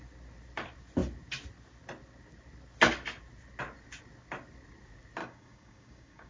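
A kitten's paws and claws tapping and scratching on a cardboard box as it bats at a hanging string: about ten irregular light taps and scrapes, the loudest about three seconds in, dying away after about five and a half seconds.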